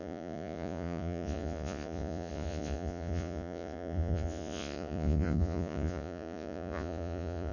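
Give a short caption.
Iwatani compact butane burner running steadily under a grill rack, with scattered small crackles and pops from a thick wagyu sirloin steak sizzling on it. Low rumbling swells come and go.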